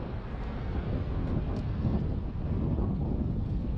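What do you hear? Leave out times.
Wind buffeting the microphone in uneven gusts over a steady wash of surf.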